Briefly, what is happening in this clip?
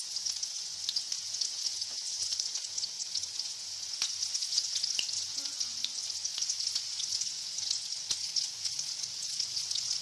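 Onion pakoras (gram-flour batter fritters) deep-frying in hot oil in a wok on a lowered flame.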